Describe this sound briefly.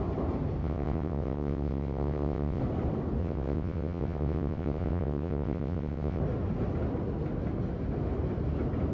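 Meitetsu 2000 series μSKY electric train running past on the rails.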